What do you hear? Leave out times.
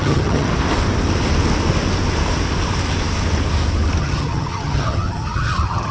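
Sea surf washing steadily, with wind buffeting the microphone in a low rumble.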